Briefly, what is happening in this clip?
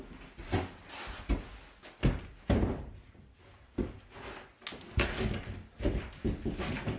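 OSB sheets being handled and fitted against wooden knee-wall framing: a run of irregular thumps and knocks, with stretches of scraping and rubbing as the boards are shifted into place.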